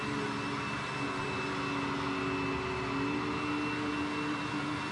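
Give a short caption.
Vacuum cleaner switched on: its motor spins up to a high, steady whine over a loud rush of air, runs steadily.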